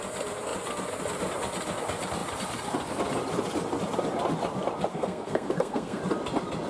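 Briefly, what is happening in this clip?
Passenger train passing close by, led by a steam locomotive dressed as Thomas the Tank Engine.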